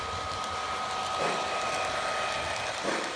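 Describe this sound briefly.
Lionel LionChief model trains running on three-rail O-gauge track: a steady rolling rumble of wheels and motors.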